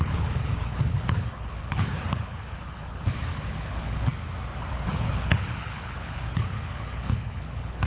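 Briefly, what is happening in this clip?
Basketball bouncing on a hardwood gym floor.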